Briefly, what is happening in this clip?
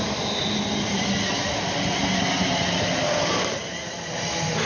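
Siemens Desiro Class 350 electric multiple unit, two units coupled, running slowly alongside the platform into the station.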